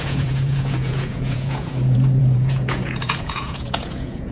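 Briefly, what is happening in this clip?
Handling noises as a small plastic bottle of shoe shampoo is picked up from a desk: light rustling.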